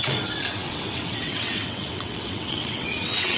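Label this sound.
chain-link fence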